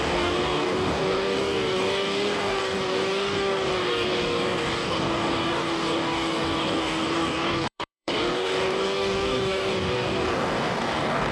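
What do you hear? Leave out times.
Octocopter's eight electric motors and propellers whining steadily, their pitch wavering slightly as the throttle shifts.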